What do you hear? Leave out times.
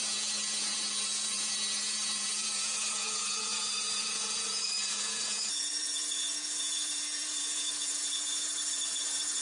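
Bandsaw running and cutting through a thick tree-stump slab: a steady motor hum under the noise of the blade in the wood.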